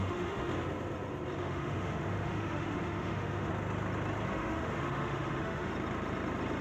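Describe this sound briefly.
Eicher 551 tractor's diesel engine running steadily while it powers the hydraulic lift that tips a loaded trolley.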